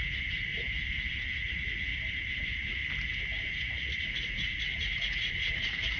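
Insects trilling in a steady, unbroken chorus, with a low rumble of background noise underneath.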